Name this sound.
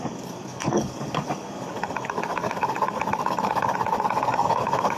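cheese grater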